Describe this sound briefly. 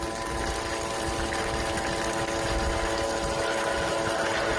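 Small electric bilge pumps humming steadily as they pump test water out of an aluminium jon boat's hull, with water gushing from the hull-side outlets.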